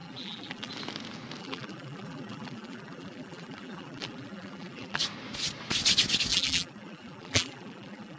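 Hands crushing and crumbling dyed gym chalk blocks (re-formed chalk) into loose powder. A steady dry rubbing runs throughout, with sharp cracks as pieces snap, and a fast run of crackles between about five and seven seconds in.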